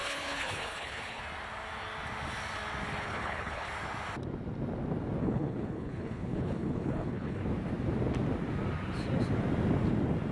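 Bixler 2 RC glider's electric motor and pusher propeller whining at full power just after a hand launch, dropping in pitch about half a second in and carrying on more faintly. About four seconds in it gives way abruptly to gusty wind rumbling on the microphone.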